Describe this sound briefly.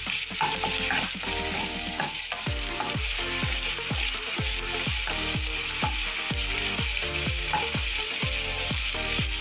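Chopped onions sizzling in hot oil in a kadai (wok) as they are stirred with a wooden spatula.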